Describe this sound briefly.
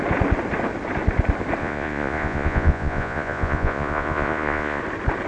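Two-horse buggy rolling along a dirt road.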